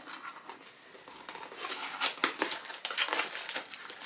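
Cardboard boxes and brown paper packing being rummaged through and pulled about: irregular crinkling and rustling, sparse at first and busier and louder from about two seconds in.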